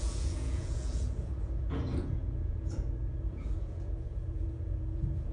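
LiftMotion holeless dry-powered hydraulic elevator car riding down to the lower floor, heard from inside the cab: a steady low rumble with a faint hum. A brief hiss at the start and a short knock about two seconds in.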